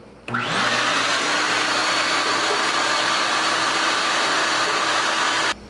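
Wet/dry shop vacuum switched on, its motor whining up to speed and then running steadily with a hose attached; the sound cuts off abruptly near the end.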